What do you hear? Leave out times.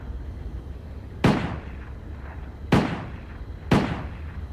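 Five pistol shots.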